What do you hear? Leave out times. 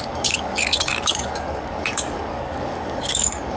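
Small metal parts from an Ambassadeur 5500C baitcasting reel clinking and scraping against steel parts cups and a glass jar, in many sharp irregular clicks. Under them runs a steady swishing while the parts are worked in cleaning liquid in the jar.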